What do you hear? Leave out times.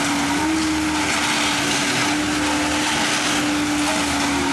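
Railroad ballast tamping machine at work.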